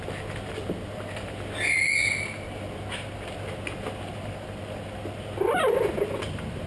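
Pug-cross puppies yelping while they play-fight: a short, high-pitched squeak about two seconds in, then a louder yelp with a wavering pitch near six seconds in.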